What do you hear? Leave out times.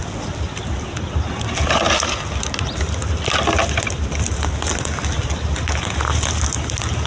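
Dry twigs and leaf litter crackling and rustling in scattered light ticks as a dog moves about over a rabbit on the ground.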